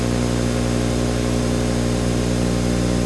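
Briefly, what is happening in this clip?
Steady low electrical hum with a stack of even overtones over a layer of hiss, with no other sound: the noise floor of a silent home-movie film transfer.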